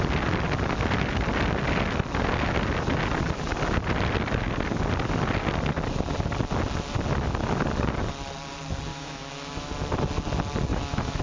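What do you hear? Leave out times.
Heavy wind rumbling over a small camera microphone.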